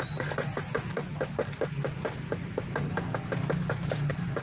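A bird's beak pecking grains of rice off a hard plastic tray: quick, irregular taps, about five or six a second.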